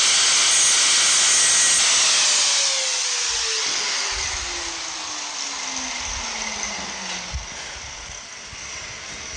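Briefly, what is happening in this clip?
Electric angle grinder with a thin cut-off disc cutting through aluminium sheet, loud and screeching.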